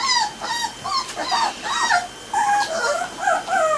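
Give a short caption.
Four-week-old Pyrenean Shepherd (Berger des Pyrénées à face rase) puppy whining and yelping in a rapid series of short, high calls that bend up and down in pitch.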